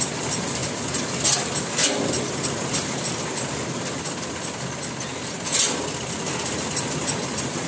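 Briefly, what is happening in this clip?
Tractor engine of a Massey Ferguson 7250 DI running steadily with its mounted mini combine harvester.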